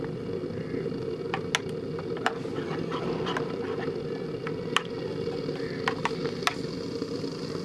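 Metal spoon stirring a white sauce in a small lidded box, with light clicks and taps against its sides scattered through, over a steady low rumble.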